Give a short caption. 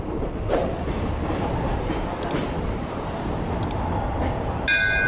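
Steady rumble and wheel clatter of a moving train heard from on board.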